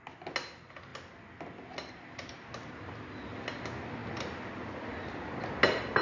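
Light metal clicks and clinks of a hand wrench working at the oil drain bolt under a small quad bike's engine, with a louder metal-on-metal clatter about five and a half seconds in. The bolt is stubborn and won't come loose with this wrench.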